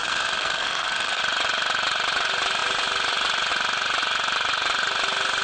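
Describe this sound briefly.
Airsoft electric gun (AEG) firing full auto in one long, unbroken burst: a loud, fast mechanical rattle of the gearbox cycling and BBs firing.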